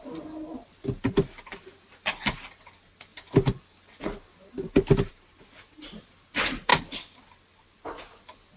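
Computer keyboard keystrokes and mouse clicks: irregular clusters of short taps while text is typed into a form field and saved.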